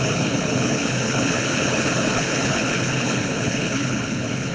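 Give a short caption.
Surf washing up a sandy beach, a steady rushing hiss that swells and eases.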